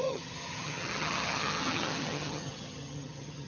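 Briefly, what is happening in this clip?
Diesel engines of Mitsubishi matatus running as they drive through floodwater, with a steady low engine hum and the rush of water sprayed off the wheels.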